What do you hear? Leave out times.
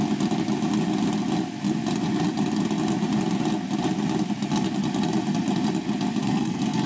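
Asphalt modified race car's V8 engine idling, loud and steady.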